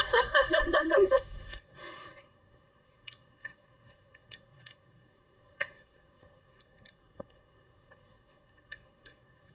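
A voice gives a quick run of about seven high-pitched syllables in just over a second, then only a few faint scattered ticks.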